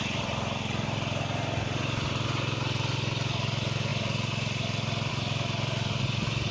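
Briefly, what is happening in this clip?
Maijo M700 ECO 7 hp petrol power weeder's engine running steadily under load as its rotary tines churn through soil.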